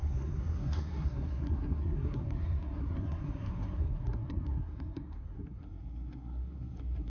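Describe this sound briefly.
BMW E83 X3's engine heard from inside the cabin while driving: running low.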